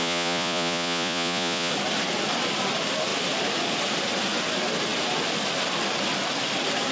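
Steady rush of water falling in a curtain from an indoor fountain into its pool, with a faint murmur of voices underneath.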